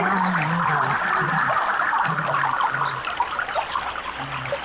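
Shallow water sloshing and trickling as dingoes wade through a waterhole, with a dense crackle of small splashes and a low wavering tone that comes and goes underneath.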